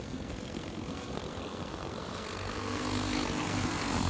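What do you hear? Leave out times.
Several racing go-kart engines buzzing at speed as the pack laps the track.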